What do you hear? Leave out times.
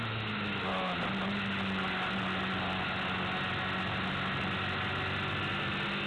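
Lola T496 race car's engine, heard from on board at racing speed. The note is loud and steady, and its pitch drops and climbs again several times as the car lifts and accelerates through the bends.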